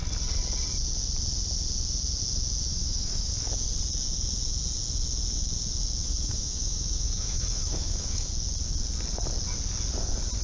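Prairie rattlesnake rattling its tail: a continuous high buzz that starts suddenly and holds steady, the snake's warning at being disturbed.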